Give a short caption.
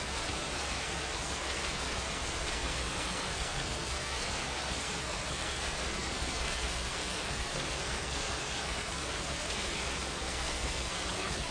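Steady rain sound, an even hiss with no break or change, serving as the masking track of a subliminal recording.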